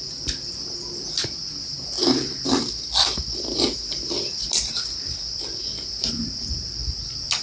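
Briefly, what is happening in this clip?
Close-up eating sounds of spicy puffed cheese-ball snacks: scattered sharp crunches and mouth clicks as they are bitten and chewed, over a steady high-pitched hiss.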